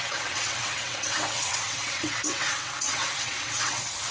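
Flat metal spatula stirring chicken and potato pieces in thick spice paste in a metal kadai, with a steady sizzle of frying and several sharp scrapes and clinks of the spatula against the pan. The chicken is being fried down in the masala (kosha/bhuna stage) until the oil separates.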